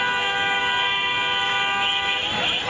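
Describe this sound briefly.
A vehicle horn blaring long and steady in street traffic, held almost without pause apart from a few brief breaks, with voices shouting over it.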